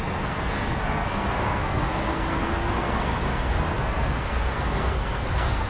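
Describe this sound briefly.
Steady noise of city road traffic, with a low wind rumble on the microphone of a moving camera.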